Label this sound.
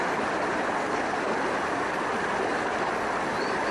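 river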